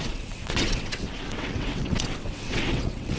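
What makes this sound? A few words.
wind noise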